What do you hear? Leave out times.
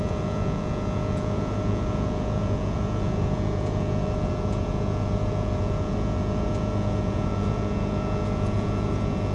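Airbus A330-300 in its climb after takeoff, heard from the cabin beside the wing: its Rolls-Royce Trent 700 engines make a steady, loud low drone with several steady whining tones over it.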